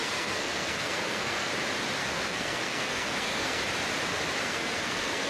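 Muddy floodwater from an overflowing stream rushing in a fast torrent over grass and along a street: a steady, even rushing noise.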